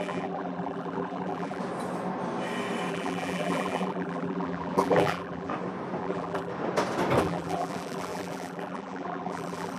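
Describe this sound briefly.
Cabin running noise of a JR West 201-series electric train: a steady rumble and hum, with a few sharp clicks of the wheels over rail joints.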